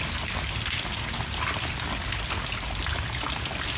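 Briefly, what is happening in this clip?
Steady rain falling on leaves, with many single drops ticking sharply against the hiss.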